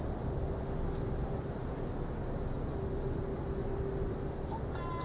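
Steady in-cab running noise of a MAN heavy truck pulling a trailer at highway speed: low diesel engine and road rumble with a steady hum.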